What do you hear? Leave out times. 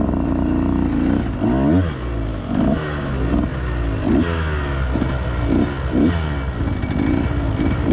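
Dirt bike engine revving up and down over and over as it is ridden, the pitch rising and dropping with the throttle and gear changes.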